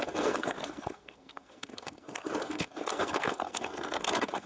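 Cardboard box and clear plastic packaging tray being handled and pulled open: irregular rustling, scraping and knocking, with a quieter lull between about one and two seconds in.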